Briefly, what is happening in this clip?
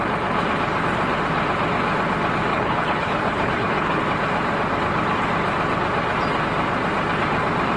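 Ford 3600 tractor engine running steadily, heard up close.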